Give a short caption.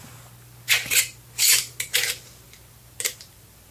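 Glass jar with a metal screw lid being handled: a run of sharp, irregular clicks and knocks of glass and metal.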